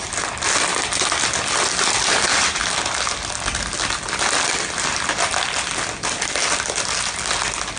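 Plastic wrapper of a packet of savoiardi (ladyfinger) biscuits crinkling as hands rummage in it and pull biscuits out. The crinkling goes on in irregular bursts and stops suddenly near the end.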